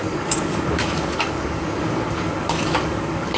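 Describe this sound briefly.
Sliced button mushrooms being mixed by hand into a thick masala paste in a plastic bowl: scattered light, irregular clicks and taps as the pieces and fingers knock against the bowl.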